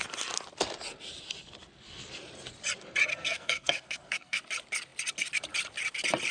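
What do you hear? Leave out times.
A fork beating raw eggs and shredded cheese in a small camping pot.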